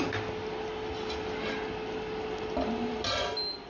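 A spoon clinks on a metal kadai near the start. About three seconds in, a stainless steel lid is set down on the kadai with a loud metallic clatter. A steady thin hum runs underneath.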